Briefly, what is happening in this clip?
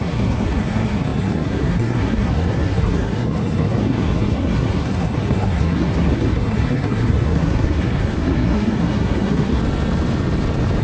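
125cc TM two-stroke superkart engine running hard at high revs, its pitch climbing steadily along the straights.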